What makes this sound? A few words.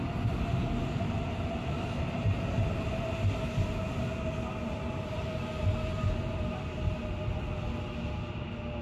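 subway train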